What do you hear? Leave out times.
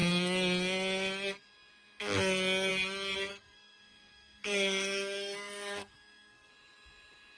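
Automach HCT30 reciprocating power chisel cutting into basswood in six short bursts, each a loud buzzing tone that dips slightly in pitch as the blade bites, with a faint hum in the pauses between cuts.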